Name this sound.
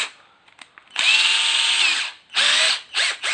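cordless drill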